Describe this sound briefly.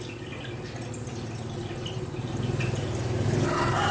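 Aquarium water dripping and trickling in small ticks over a steady low hum.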